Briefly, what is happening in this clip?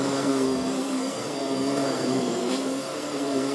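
Hoover WindTunnel Air Lift upright vacuum cleaner running on carpet while pushed back and forth: a steady motor whine.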